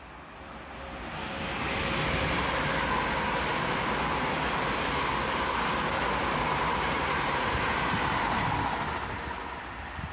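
London Northwestern Railway Class 350 electric multiple unit passing at speed: a rush of wheel-on-rail and air noise with a whine in it builds up, stays loud for about seven seconds, then fades as the train draws away.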